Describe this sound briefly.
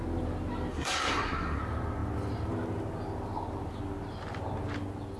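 Outdoor ambience with a steady low rumble.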